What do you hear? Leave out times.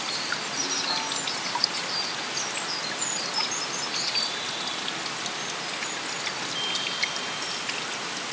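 Steady rain pattering in a forest, with the hiss of running water beneath.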